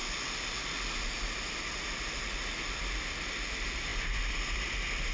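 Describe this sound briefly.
Wind buffeting the action camera's microphone as the rider swings through the gorge, over the steady rush of a whitewater river below.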